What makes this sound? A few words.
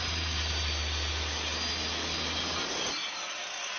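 circular saw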